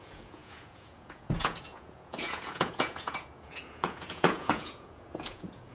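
Footsteps crunching and clinking over debris and litter on a bare floor, a quick run of sharp cracks and clinks starting about a second in.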